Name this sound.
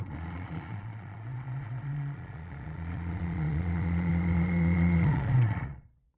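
mixer grinder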